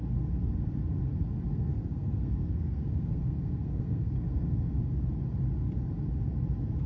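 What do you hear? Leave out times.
Steady cabin rumble of a Boeing 757-200 in flight: engine and airflow noise heard from inside the cabin, deep and even throughout, with a faint steady tone above it.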